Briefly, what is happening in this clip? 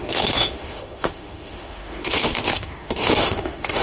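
A metal spade (phawda) scraping and striking stony ground, clearing rubble and broken concrete.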